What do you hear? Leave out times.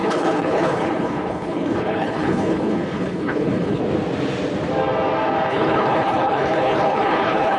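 Freight cars rolling slowly past with wheel clatter.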